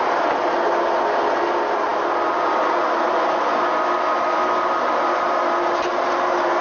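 Sound insulation board punching machine running steadily as its pinned rollers perforate a board: a loud, even mechanical noise with a faint steady hum, and a short tick about six seconds in.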